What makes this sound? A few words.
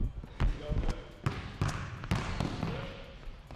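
basketball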